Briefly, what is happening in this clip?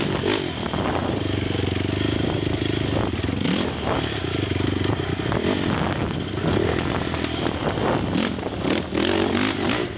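Dirt bike engine heard close up from the rider's helmet camera, revving up and falling back again and again as the throttle opens and closes. Frequent sharp knocks and clatter come from the bike over rough trail.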